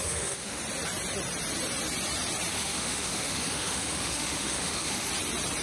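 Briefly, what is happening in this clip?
Waterfall pouring: a loud, steady rush of falling water.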